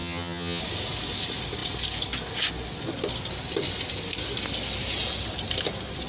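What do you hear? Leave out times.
Screwdriver clicking and scraping on the screws of a terminal block as wires are fastened, a few sharp taps spread through, over a steady background hum.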